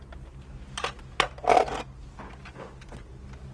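Plastic remote-control toy car being picked up and handled: a few sharp clicks and a short clatter about halfway through, over a low steady hum.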